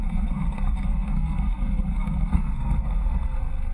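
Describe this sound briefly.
Harley-Davidson Road King's V-twin engine running steadily with a deep low rumble.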